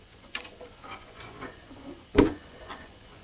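Small clicks and taps of a threaded outdoor-light fitting being screwed up by hand against a wooden frame, with a sharper knock about two seconds in and another near the end.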